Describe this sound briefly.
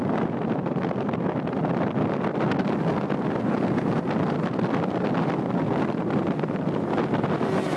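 Wind buffeting the microphone of a moving car: a loud, steady rush and rumble that masks the traffic.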